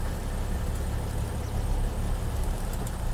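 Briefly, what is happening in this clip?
Safari vehicle's engine running at low revs, a steady low rumble.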